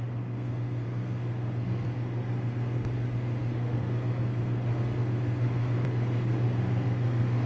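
A steady low hum over a constant hiss of noise, growing slightly louder over the seconds.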